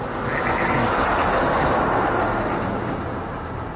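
A vehicle passing by: a broad rumbling noise that swells to its loudest about a second in, then slowly fades.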